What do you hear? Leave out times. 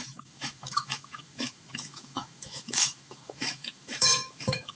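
Close-miked chewing of spicy instant noodles with pointed cabbage and bean sprouts: irregular wet clicks of the mouth and short crunches from the raw vegetables.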